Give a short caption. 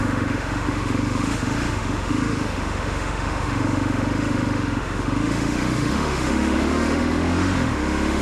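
Honda CRF450RX dirt bike's single-cylinder four-stroke engine accelerating from a near stop and riding on.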